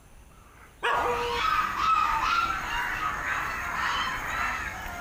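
A small puppy yapping and yipping in quick, overlapping high-pitched calls, starting suddenly about a second in after near quiet.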